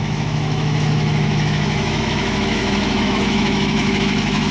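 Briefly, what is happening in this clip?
Boat engine running steadily at low revs.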